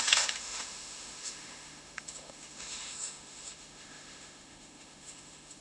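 Cross-country skis sliding over snow and poles planting close by as a skier pushes off downhill. The sound fades within the first second to near quiet, with a few faint crunches after.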